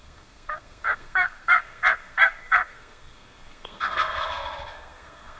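Wild turkeys calling: a run of about seven evenly spaced yelps, about three a second, then a gobbler's rattling gobble about three and a half seconds in.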